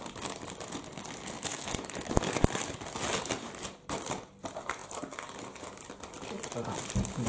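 Clear plastic bag crinkling and rustling as hands work a camera mount out of it, with a short lull about halfway through.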